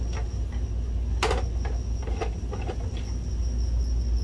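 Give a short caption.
Scattered clicks and light knocks of hands and a screwdriver working on a plastic projector case as its bottom screws are taken out and the case is tilted.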